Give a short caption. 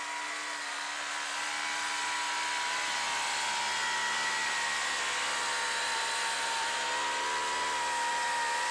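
Hangkai 3.6 hp two-stroke outboard motor running steadily at idle, with its lower unit in a test tub of water, after a clutch repair with a lighter tension spring. It runs smoothly.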